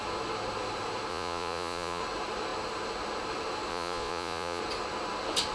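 Karlsruhe tram standing at a stop, its ventilation fans and onboard equipment running with a steady whirring hum, with a short click at the start and another faint click near the end.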